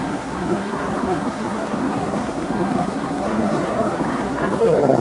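AN/PPS-5 ground surveillance radar's audio target signal: the Doppler return of a moving jeep, heard as a steady rushing noise, with a faint tone rising in pitch near the end.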